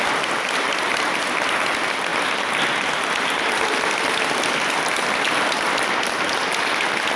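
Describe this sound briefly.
Audience applauding.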